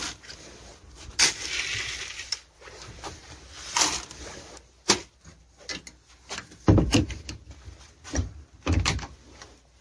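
Irregular knocks, clicks and rustling from handling a wooden rabbit hutch with a wire-mesh door and bedding hay, with two heavier thumps about seven and nine seconds in.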